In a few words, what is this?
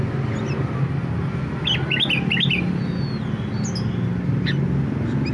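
bulbul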